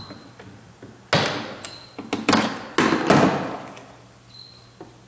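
Plastic wiring-harness clips being popped off a car's door: a series of sharp clicks and knocks, bunched between about one and three and a half seconds in.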